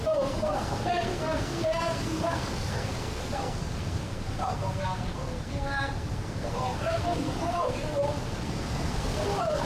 篤行十村, Magong City - under large trees
In large trees, Wind, Birds singing, Traffic Sound
Zoom H6+ Rode NT4
Penghu County, Taiwan, 23 October 2014